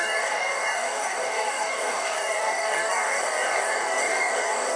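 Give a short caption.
Model train running on a layout.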